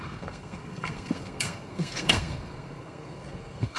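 A door and footsteps as someone steps into an ice-fishing trailer: a few scattered knocks and clicks, the sharpest two about midway, over low handling noise.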